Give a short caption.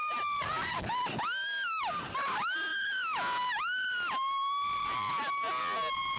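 Two women screaming while being flung on a slingshot reverse-bungee ride.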